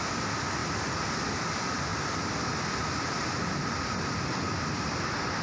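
Waterfall plunging into its rock pool: a steady, unbroken rush of falling water, heard close to its base.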